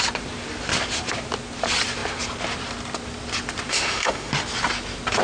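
Thick, cardstock-weight pages of an art journal being turned by hand: scattered rustles and soft paper flaps, with two sharper snaps near the end.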